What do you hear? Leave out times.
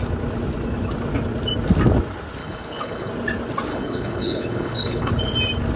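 John Deere tractor engine running steadily while pulling a water-wheel transplanter through rolled rye, with scattered clicks and short high chirps.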